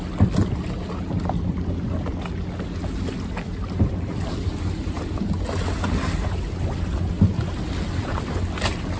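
Water lapping around moored gondolas, with wind buffeting the microphone in a steady low rumble. A few sharp knocks stand out, about three, spaced a few seconds apart.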